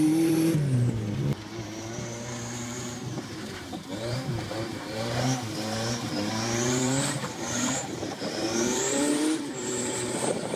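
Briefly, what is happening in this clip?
A car engine revving hard and repeatedly while the car is slid around on wet pavement.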